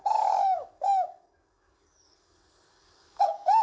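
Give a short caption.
Spotted dove cooing.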